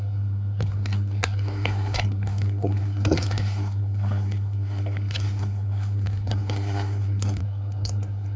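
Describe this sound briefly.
A spatula mixing thick cake batter in a glass bowl as beaten egg is worked in. It makes irregular wet squelching and scraping.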